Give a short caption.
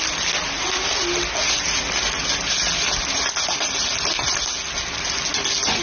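Plastic packaging crinkling and rustling as a parcel is unwrapped by hand, a continuous run of sharp crackles.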